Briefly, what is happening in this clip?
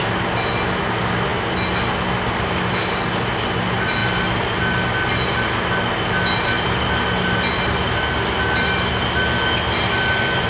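EMD GP39H-2 diesel locomotive running at low speed as it rolls into a station.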